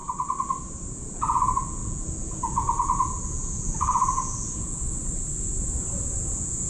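Steady high-pitched insect buzzing, with four short, rapidly pulsed calls from a bird about a second and a half apart.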